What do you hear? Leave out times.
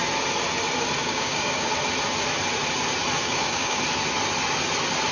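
Band sawmill running, its blade ripping lengthwise through a large log as the carriage carries the log past; a steady, even noise.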